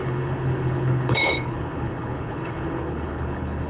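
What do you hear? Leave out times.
Spatula stirring a watery masala mixture in a stainless steel bowl, with scattered light clinks and taps against the metal.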